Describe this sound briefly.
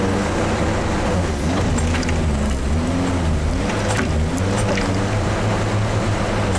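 Sherp ATV's diesel engine running hard while towing, heard from inside its open cab, its pitch rising and falling again and again.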